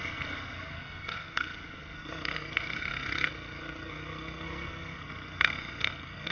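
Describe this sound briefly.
Dirt bike engine running as it is ridden along a trail, its note rising and falling with the throttle, with several short louder spikes.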